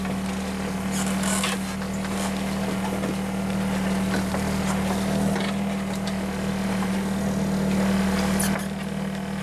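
Boat engine running at a steady low drone, with wind and rushing water noise over it.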